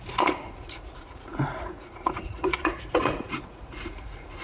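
Oil filter cartridge and housing cap being fitted into the filter housing by gloved hands: scattered small clicks and rubbing, with a few sharper clicks.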